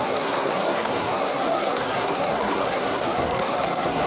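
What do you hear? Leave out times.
Steady rain falling.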